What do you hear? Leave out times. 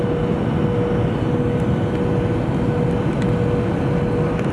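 Jet airliner cabin noise on final approach: the engines and rushing air make a steady din, with a constant whine running through it.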